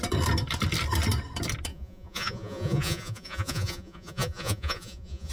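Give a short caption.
Bottles, containers and a mesh tote being handled and set down on a wooden table and slatted shelf rack: scattered clicks, light knocks and rustling.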